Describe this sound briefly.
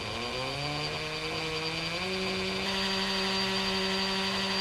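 Hammer drill with a 3/16-inch masonry bit boring into the mortar of a brick wall.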